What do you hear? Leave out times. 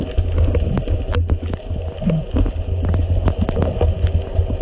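Underwater ambience: a low rumble of water moving against the camera with many scattered sharp clicks and crackles, and a faint steady hum underneath.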